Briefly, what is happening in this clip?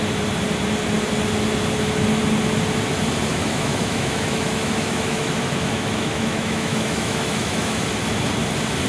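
Interior drone of a Gillig Low Floor city bus under way.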